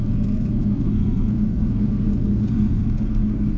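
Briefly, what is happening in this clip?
Steady low drone inside the cabin of a Boeing 777-300ER taxiing on the ground after landing, its GE90 engines at idle.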